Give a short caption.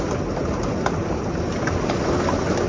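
Steady rain falling, with many quick sharp taps of drops striking the window glass and nearby surfaces.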